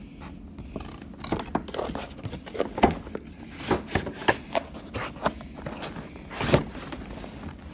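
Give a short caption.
Cardboard product boxes being opened and handled by hand.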